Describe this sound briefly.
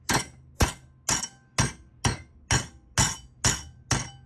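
Hammer striking a flat metal bar clamped in a bench vise, bending it into an L bracket.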